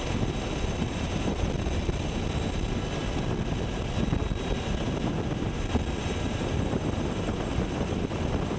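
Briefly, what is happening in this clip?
UH-60 Black Hawk helicopter in flight, heard from inside the cabin: a steady, unbroken rotor and twin-turbine rumble with faint steady whines above it.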